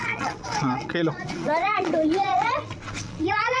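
Children's voices talking and calling out over one another, with two high-pitched calls, the second near the end. A steady low hum runs underneath.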